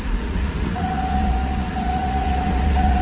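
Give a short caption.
2008 Lincoln MKZ's 3.5-litre V6 starting and settling to idle.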